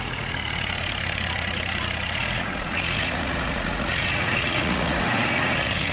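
Farm tractor engine running steadily as the tractor pulls on a chain, its note shifting about two and a half seconds in.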